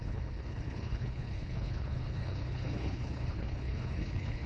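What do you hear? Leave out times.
ATV engine running steadily as the quad travels along at speed, with wind noise on the microphone.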